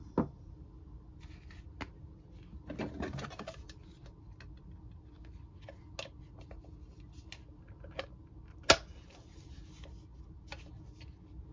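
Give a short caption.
Hard plastic Mr. Potato Head toy parts clicking and knocking as they are handled, set down on a tabletop and pushed into the potato bodies. The clicks come at irregular intervals.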